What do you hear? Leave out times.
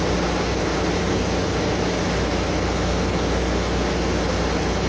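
Oil-well drilling rig running steadily while drilling: a constant low machinery hum with an even rush of noise over it, unchanging throughout.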